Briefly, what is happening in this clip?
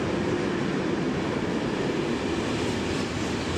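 Freight train of open box wagons running through the station at speed: a steady loud rumble with the clatter of wagon wheels over the rails.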